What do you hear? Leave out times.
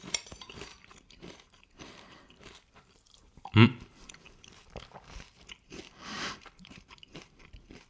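Crunchy muesli being chewed close to the microphone.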